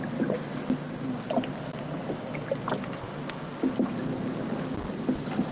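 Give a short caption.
Underwater sound picked up by a submerged hydrophone in the sea: a steady low hum under a wash of water noise, with scattered sharp clicks and pops and a few short high chirps.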